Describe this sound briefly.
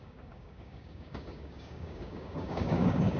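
JR Shikoku 2700 series diesel limited express train approaching and passing close by, its wheels clacking rhythmically over rail joints.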